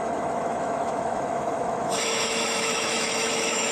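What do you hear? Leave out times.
Metal lathe boring the inside of a large bronze ring: steady cutting noise from the tool shearing off short chips, over the even hum of the running lathe.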